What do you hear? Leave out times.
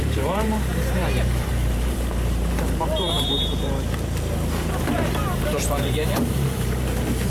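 Scattered, distant shouts and calls from players across an outdoor football pitch, over a steady low rumble.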